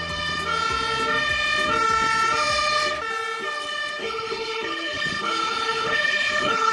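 Fire engine's two-tone siren sounding, switching back and forth between held high and low notes.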